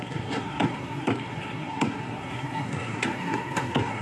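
Heavy cleaver chopping raw chicken on a thick wooden log block: about five sharp chops at uneven intervals, over a steady low hum.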